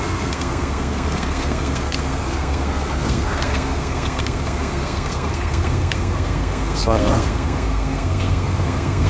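Double-decker bus in motion heard from inside on the upper deck: a steady low engine and road rumble, with a few light clicks and rattles.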